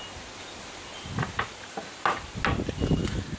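Air rifles being handled as one is put down and another picked up: bumping and rustling, with a few sharp knocks and clicks of wood and metal about one and a half to two and a half seconds in.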